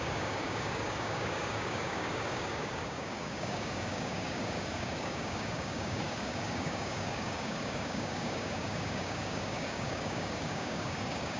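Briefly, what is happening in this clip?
Water rushing steadily.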